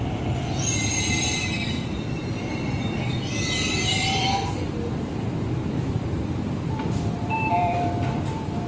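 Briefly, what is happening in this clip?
MTR East Rail Line electric train running into the platform and slowing to a stop.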